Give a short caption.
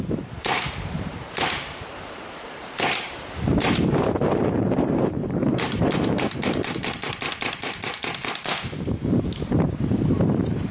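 RAP4 T68 M4-style paintball gun firing on high-pressure air.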